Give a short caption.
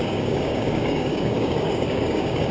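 WalkerJet paramotor's two-stroke engine running with its caged propeller turning.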